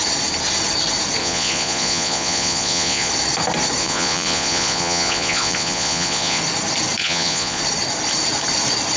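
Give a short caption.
Wet hands rubbing a bar of handmade soap and working up lather over a glass bowl: soft wet rubbing and dripping.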